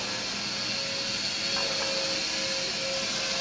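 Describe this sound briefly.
Air Hogs Helix 360 single-rotor RC toy helicopter's small electric motor and rotor whining steadily in flight, the pitch wavering slightly.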